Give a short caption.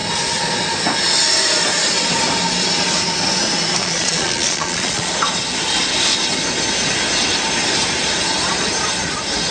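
Ivatt Class 2 steam locomotive pulling away.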